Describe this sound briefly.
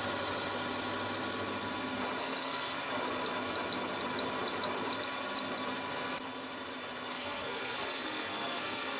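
Hafco HM 54GV milling machine running with an end mill cutting aluminium: a steady machine noise with a high, steady whine.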